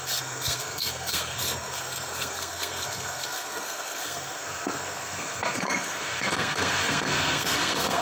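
Metal hand tool knocking and clinking against the housing of an Isuzu Panther starter motor as it is dismantled, with faint ticks at first and a run of sharp metallic knocks from about five seconds in, over a steady low hum.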